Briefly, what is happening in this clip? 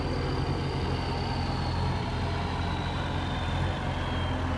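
Truck engine running steadily.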